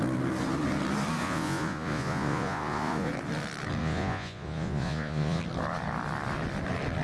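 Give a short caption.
Motocross bike engines revving hard and backing off again and again as riders accelerate out of corners, jump and brake on a dirt track.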